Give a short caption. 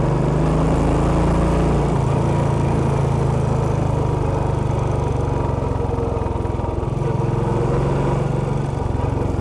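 Royal Enfield Classic 500's single-cylinder engine running on a downhill ride, its note rising and falling with the throttle.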